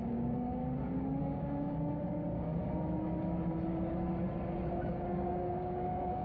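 Trolleybus electric traction motor whining from inside the cabin as the vehicle accelerates. The whine rises slowly and smoothly in pitch throughout, over a low rumble of road and tyre noise.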